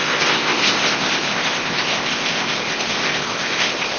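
Hailstorm with heavy rain hitting pavement and surfaces outdoors: a steady dense patter with scattered sharper clicks from hailstones striking.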